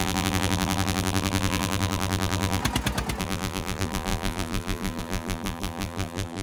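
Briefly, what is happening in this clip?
Eicher 242 tractor's two-cylinder air-cooled diesel engine running under load as it drives through mud, with a strong, even, pulsing beat.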